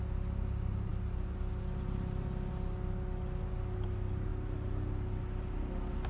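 A truck engine running steadily: a low rumble with a faint steady whine over it.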